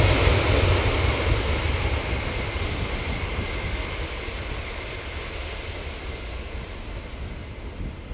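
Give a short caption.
Boeing 747 Shuttle Carrier Aircraft's four Pratt & Whitney JT9D turbofans at takeoff power during the takeoff run.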